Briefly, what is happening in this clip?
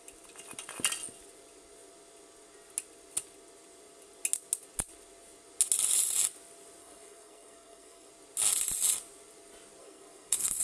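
Stick (arc) welder laying short welds on the joint of a spray-paint-can exhaust muffler.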